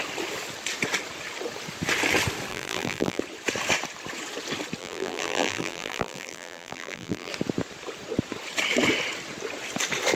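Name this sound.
wading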